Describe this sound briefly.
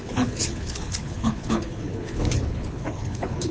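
Chickens feeding, giving short, scattered low clucks, with small sharp clicks in between.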